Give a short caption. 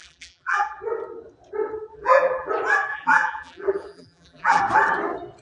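Shelter dogs barking in quick runs of barks.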